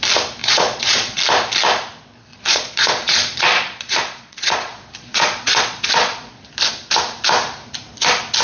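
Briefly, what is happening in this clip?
Chinese cleaver chopping a bunch of flowering chive stalks on a cutting board.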